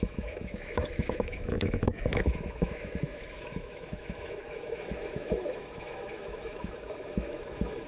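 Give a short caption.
Underwater sound in a swimming pool, muffled and steady.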